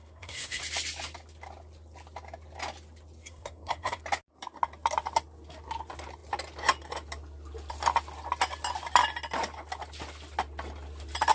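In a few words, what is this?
cookware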